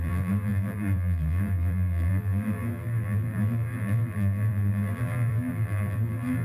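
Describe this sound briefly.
Suzuki Z400 sport ATV's single-cylinder four-stroke engine running under way, close to the microphone, its revs rising and falling repeatedly as it is ridden.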